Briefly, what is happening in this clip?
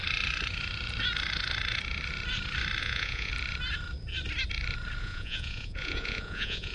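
A dense, unbroken chorus of many frogs calling at once, with a thin steady high note running under it.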